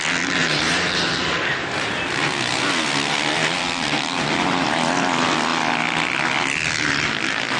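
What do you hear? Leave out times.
Engines of 450-class motocross bikes on track, their pitch rising and falling as the riders rev, shift and back off through the course.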